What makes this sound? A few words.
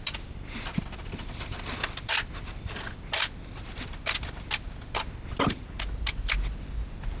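metal parts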